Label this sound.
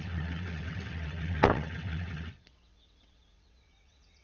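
hum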